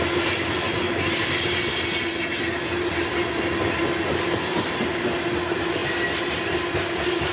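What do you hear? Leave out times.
Coal cars of a Union Pacific coal train rolling past: a steady rumble of steel wheels on rail, with clacks over the rail joints and a steady ringing tone from the wheels.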